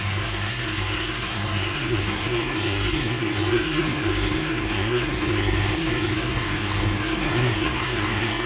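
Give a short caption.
Steady electrical hum and hiss of idle machinery.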